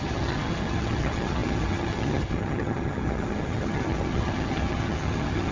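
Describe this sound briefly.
Steady low rumble and hum of railway rolling stock at standstill or moving slowly.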